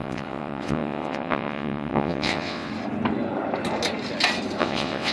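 Distant AH-1 Cobra helicopter running while it dispenses flares, with scattered sharp pops at irregular intervals, most of them in the second half, over a steady background of engine and wind noise.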